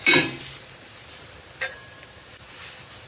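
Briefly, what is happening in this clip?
Metal spoons clinking against a copper cooking pot and each other as food is lifted out: a handful of separate sharp clinks.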